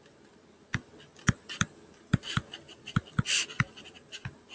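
A stylus tapping and scratching on a tablet screen during handwriting: a run of irregular sharp ticks, with a short scratchy stroke about three and a half seconds in.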